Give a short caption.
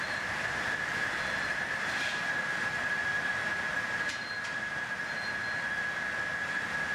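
Steam-powered sawmill machinery, all driven by a single steam engine, running steadily: a constant high-pitched whine over an even rushing noise.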